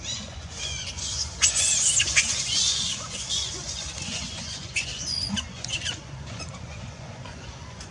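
Baby macaque crying in repeated high-pitched squeals, the loudest run about one and a half seconds in: the distress cry of an infant being weaned off its mother's milk. Branches and leaves rustle as the monkeys move in the tree.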